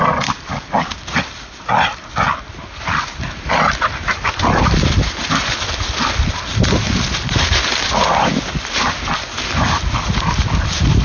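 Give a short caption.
Two Australian Cattle Dogs play-fighting.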